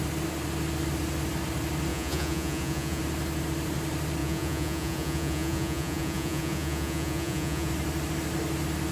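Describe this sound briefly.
Large engine running at a steady speed: a constant drone with a strong low hum that does not change.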